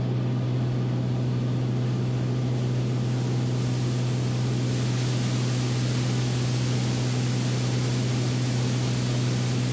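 Beechcraft Bonanza's piston engine and propeller droning steadily in a descent at about 2490 rpm, heard inside the cabin as a constant low hum under a hiss of airflow. The hiss brightens a little about four seconds in.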